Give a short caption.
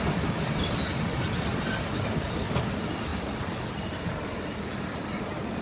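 Passenger train running slowly along the track.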